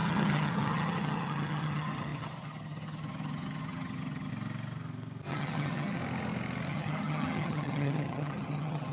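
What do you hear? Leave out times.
Quad bike engines running and revving up and down as the ATVs work through mud and water.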